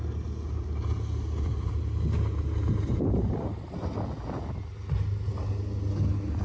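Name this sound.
boat engine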